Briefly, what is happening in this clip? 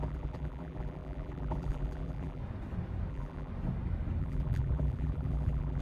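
Engine and road rumble heard from inside the cabin of a moving Toyota HiAce Premio van.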